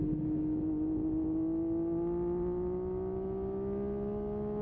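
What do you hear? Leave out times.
Yamaha MT-09 SP's inline-three engine through an Akrapovic carbon racing exhaust, under way.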